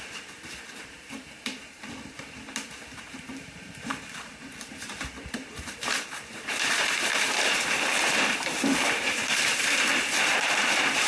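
Paper wrapping on a parcel being handled and torn open: scattered crinkles and clicks at first, then dense, louder rustling and crackling from about six and a half seconds in.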